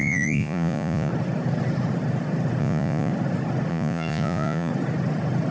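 Rose-ringed parakeet giving a short, loud, wavering call just after the start, then a fainter call about four seconds later, over a steady low hum.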